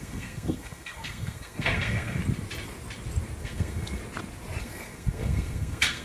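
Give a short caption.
Gusty wind rumbling on the microphone, with soft hoofbeats of a young horse moving on sand and a few sharp clicks.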